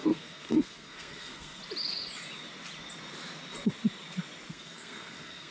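Dawn woodland ambience: a steady high insect drone and a brief bird chirp, broken by a few soft thuds, two near the start and a quick cluster about four seconds in.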